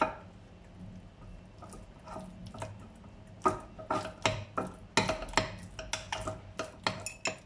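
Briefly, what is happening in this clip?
Metal spoon clinking and scraping against a ceramic baking dish as a thick mixture is stirred and spread.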